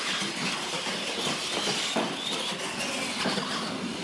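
Retro R/C monster trucks launching and running flat out down a drag track: a sudden start into a steady whine and rattle of electric motors, gearboxes and tyres on concrete, with a few sharp knocks partway through as the trucks hit the wooden ramps.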